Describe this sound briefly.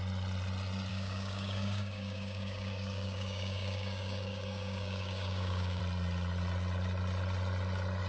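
Antique farm tractor engine working hard, pulling a weight sled.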